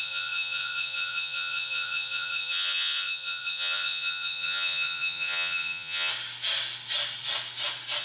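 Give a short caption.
Märklin model steam locomotive's sound decoder.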